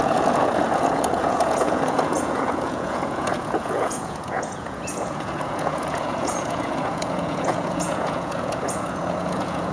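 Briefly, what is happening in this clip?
Hard plastic wheels of a toddler's ride-on toy rolling over asphalt as it is towed along.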